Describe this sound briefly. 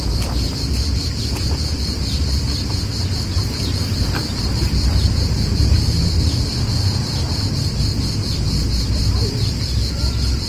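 Steady high-pitched chirring of insects with a low rumble underneath, and faint close-up sounds of a cat chewing and lapping chunks of wet food.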